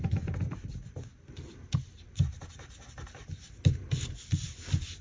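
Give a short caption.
Fingertips rubbing and pressing a paper sticker flat onto a planner page, smoothing it down.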